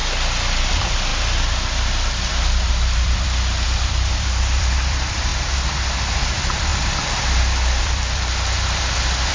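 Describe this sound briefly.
Heavy rain pouring down onto a street and its roofs, a steady, even hiss.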